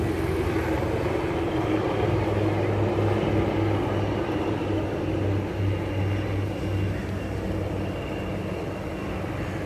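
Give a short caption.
Military helicopters flying overhead in formation.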